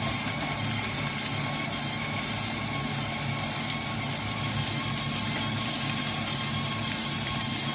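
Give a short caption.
Coal dust pellet press running steadily: a constant machine drone with several steady tones, broken by a few sharp clicks.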